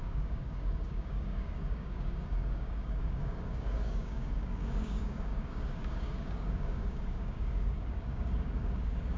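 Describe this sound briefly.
Steady low engine and tyre rumble of a Toyota car driving along a road, heard from inside the cabin.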